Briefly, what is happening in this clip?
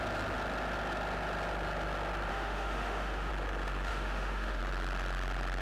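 Steady engine and road noise heard from on board a vehicle cruising along a motorway, with a constant high-pitched whine over a low drone.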